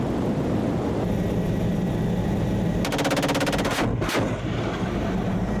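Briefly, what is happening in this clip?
Bell OH-58 Kiowa scout helicopter in flight, its rotor and engine running, with machine-gun fire from its side-mounted gun as it engages ground targets.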